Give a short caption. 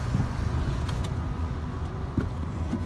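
Steady low hum of a Ford Transit van running while parked, heard from inside the cabin, with several short knocks and bumps as someone moves through the van to the rear seats.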